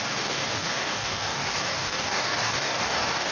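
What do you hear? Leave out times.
Sawmill in operation.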